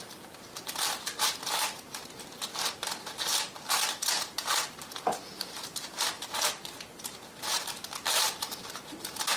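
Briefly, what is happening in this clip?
Plastic layers of a V-Cube 7 (7x7x7 puzzle cube) being turned by hand: fast runs of clicks and clacks as the layers twist, broken by short pauses.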